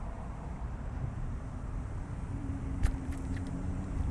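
Road traffic: a steady low rumble of passing vehicles, with a steady hum joining about two and a half seconds in. A sharp click sounds about three seconds in.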